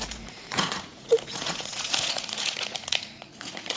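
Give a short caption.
A crinkly foil blind-bag packet rustling and crackling as it is cut with scissors and pulled open by hand.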